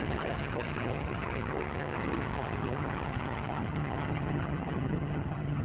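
Wind buffeting the microphone: a steady, rumbling rush with no let-up.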